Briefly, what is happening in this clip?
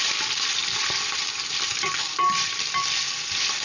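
Turkey pieces sizzling in hot oil in a stainless steel pan, with a spatula scraping and knocking against the pan as they are stirred.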